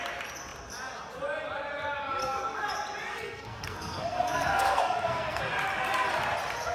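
Game sound in a gymnasium during a basketball game: voices calling out and shouting across the court, with a basketball bouncing on the hardwood floor. The shouting swells twice, about one and a half seconds in and again around the middle.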